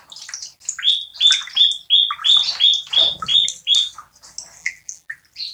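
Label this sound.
animal chirping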